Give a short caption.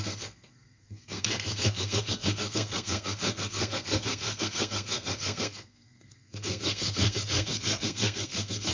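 A red onion being grated by hand on a flat grater: fast, even rasping strokes in four long runs with short pauses between.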